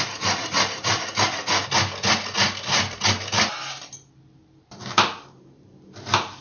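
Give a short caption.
Knife cutting vegetables on a plastic cutting board.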